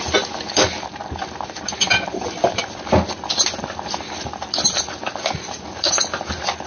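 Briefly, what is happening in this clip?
Scattered knocks and taps of a wooden rolling pin rolling puri dough on a wooden board, with dough being handled.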